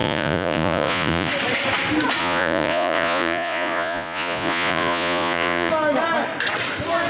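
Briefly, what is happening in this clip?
Many voices shouting and calling over one another at a youth ice hockey game, with scattered knocks of sticks and puck on the ice.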